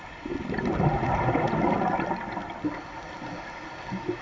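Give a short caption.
Scuba diver's exhaled air bubbling from the regulator.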